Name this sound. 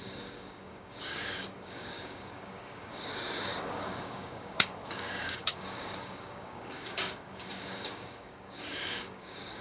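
breathing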